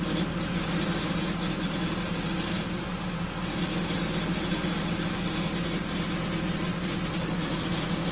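Lincoln SAM 400 engine-driven welder's four-cylinder Perkins diesel running steadily.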